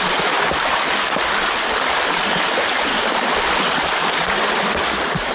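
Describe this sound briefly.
River current rushing steadily, a constant even hiss of flowing water, with a few faint clicks scattered through it.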